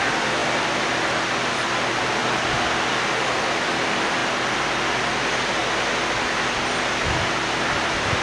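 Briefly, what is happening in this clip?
Steady hiss with a faint low hum underneath, unchanging throughout: background noise of the room and sound system with no one speaking.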